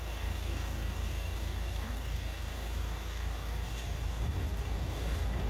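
Hyundai iX35's 1.7-litre four-cylinder diesel engine idling steadily, a low, even rumble.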